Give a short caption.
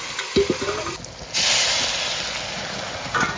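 Red chilli paste and vegetables sizzling in an iron wok as the clams' cooking water is poured in. Later a spatula stirs, with scattered sharp knocks against the pan.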